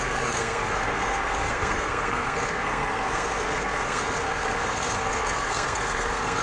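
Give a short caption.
Wire whisk stirring milk in a nonstick frying pan: faint soft scraping with light, irregular ticks of the wires against the pan, over a steady faint hum.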